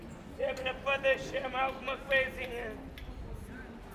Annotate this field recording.
man with two wooden sticks moves arduously and slow along the street